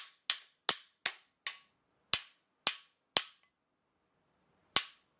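Hammer blows on a cold chisel driving a bronze kingpin bushing into a Club Car Precedent front spindle: about eleven sharp metal-on-metal strikes, each with a brief ring. The first six come in a quick run of about three a second, then three more, a pause of about a second and a half, and two more near the end.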